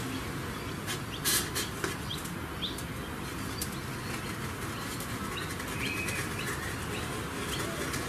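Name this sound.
handling noise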